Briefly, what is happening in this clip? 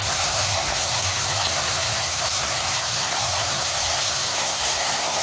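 Steady rush of running water, with a low hum that comes and goes beneath it.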